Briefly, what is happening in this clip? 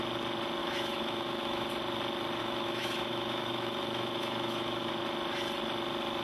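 Film projector running: a steady mechanical whir and hum.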